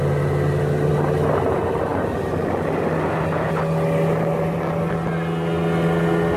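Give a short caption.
Outboard motor driving a small boat at speed.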